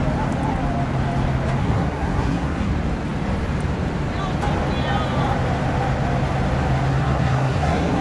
wugu, New Taipei City - Engineering Construction